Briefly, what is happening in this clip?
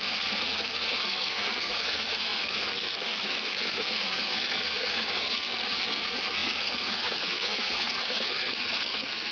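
Small creek waterfall.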